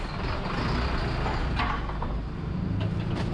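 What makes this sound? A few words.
garbage truck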